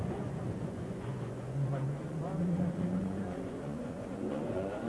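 A motor vehicle engine running close by, its note rising gradually for about two seconds and then fading, with faint voices in the background.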